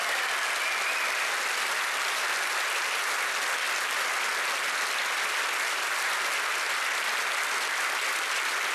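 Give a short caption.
Large audience applauding steadily and at length, a dense, even clapping sustained for the whole stretch.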